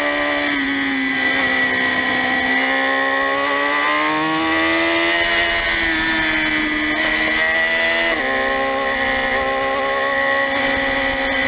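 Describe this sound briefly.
Motorcycle engine heard from a camera mounted on the bike while riding through curves, its pitch rising and falling with the throttle and dropping or jumping suddenly a few times at gear changes. A steady high whine runs over it.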